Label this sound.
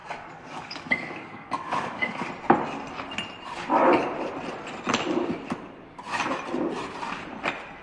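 tile rubble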